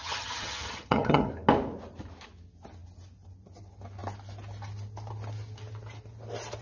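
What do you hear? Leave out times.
Unpacking sounds.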